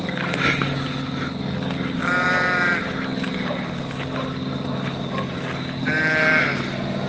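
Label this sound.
livestock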